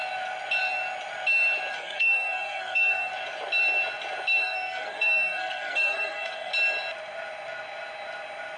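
Model commuter train running past with a steady motor and wheel hum, while a bell rings about once every three-quarters of a second. The bell stops a little under seven and a half seconds in.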